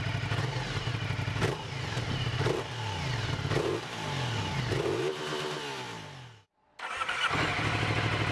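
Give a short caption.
Aprilia Dorsoduro 900's 90° V-twin idling on the stand with repeated short throttle blips, first through the stock exhaust with catalyst.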